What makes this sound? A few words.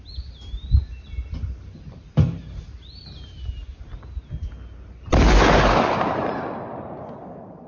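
revolver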